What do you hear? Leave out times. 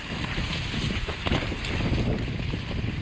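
Mountain bike riding down a leaf-covered dirt trail: wind buffeting the camera microphone over the uneven rumble of the tyres on the ground and the rattle of the bike.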